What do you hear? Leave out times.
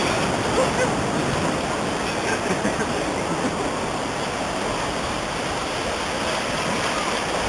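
Steady rushing of sea surf and splashing water in the shallows.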